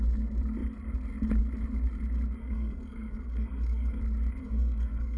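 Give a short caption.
Steady low rumble of wind buffeting the microphone of a camera moving along a dirt trail, with a constant hum underneath and a few brief knocks.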